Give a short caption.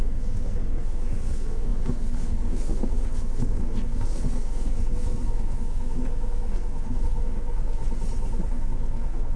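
Interior sound of a Toei city bus running: a steady low engine and road rumble with scattered small knocks and rattles.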